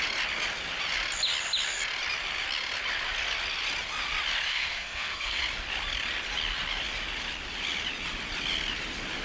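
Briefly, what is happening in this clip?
A crested tern breeding colony calling nonstop, a dense chatter of many overlapping bird calls.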